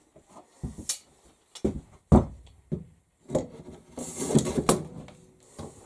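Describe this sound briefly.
Workshop handling sounds on a wooden workbench: irregular knocks, clunks and scraping as a metal rod is set into a hole in the benchtop and a clamp is handled.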